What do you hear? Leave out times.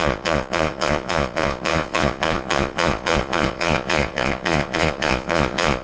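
Restored 50-lb Little Giant mechanical trip hammer running slowly with its leather clutch only lightly engaged.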